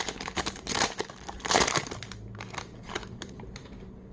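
Plastic wrapper of a 2021 Topps Series 1 hanger pack of baseball cards torn open and crinkled by hand. Dense, loud crackling for about two seconds, then fainter, scattered crinkles as the wrapper is peeled back.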